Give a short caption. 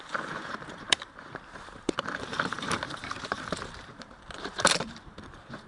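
Leaves and twigs rustling and crackling against a quadcopter's onboard camera as the crashed craft is jostled in the tree branches.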